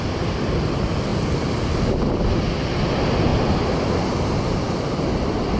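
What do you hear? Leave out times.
Steady rushing of water pouring through a freshwater canal spillway that is running strong.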